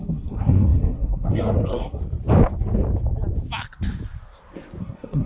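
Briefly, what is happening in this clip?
Wind buffeting the microphone and handling noise from a handheld camera as a man runs over rough ground.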